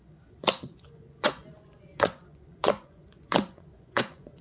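Pink slime pressed and kneaded by hand, making a sharp popping click roughly every three-quarters of a second as air pockets burst, six pops in all.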